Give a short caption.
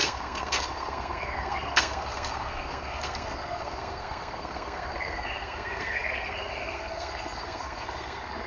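Machete blade chopping into bamboo stems.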